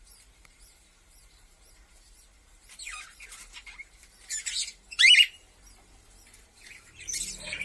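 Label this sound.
cockatiel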